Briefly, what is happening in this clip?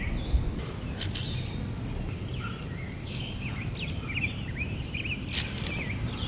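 Small birds chirping: short high notes and quick downward swoops scattered throughout, over a quiet outdoor background.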